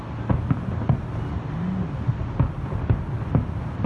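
Aerial fireworks shells bursting: about seven sharp booms at irregular intervals over a steady low rumble.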